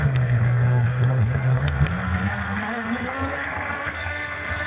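CMB91RS nitro-methanol marine engine of a radio-controlled offshore race boat, heard from onboard. It runs at low revs for about two seconds, then climbs in pitch as it picks up speed, with the hiss of water spray underneath.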